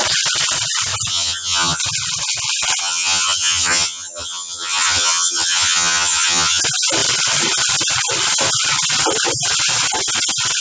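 Sliced shallots sizzling in hot oil in a nonstick kadai while being stirred with a wooden spatula, with one sharp knock about four seconds in.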